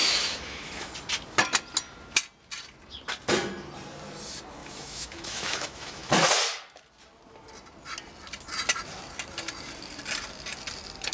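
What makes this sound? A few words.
drill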